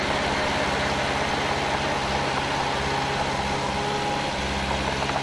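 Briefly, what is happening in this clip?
Heavy earthmoving machine's diesel engine running steadily at an even level.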